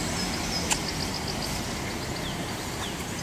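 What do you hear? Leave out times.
Steady city background noise.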